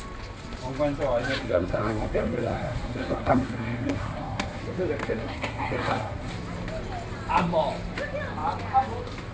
Shífēn St, New Taipei City - soundwalk